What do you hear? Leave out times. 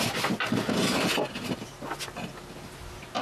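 MDF rib pieces being handled and pushed into place in the gantry frame.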